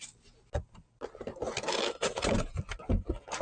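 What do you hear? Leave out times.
Trading card packs being torn open, their wrappers crinkling and rustling in bursts.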